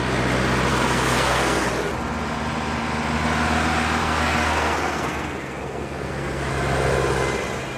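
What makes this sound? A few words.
tractor engine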